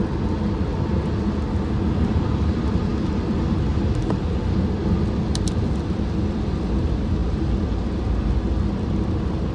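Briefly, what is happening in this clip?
Steady low road rumble inside a moving car's cabin on a wet freeway, from tyres and engine.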